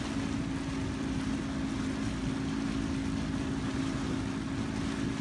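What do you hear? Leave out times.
Boat motor running steadily, a constant hum that holds one pitch, over a continuous rushing noise.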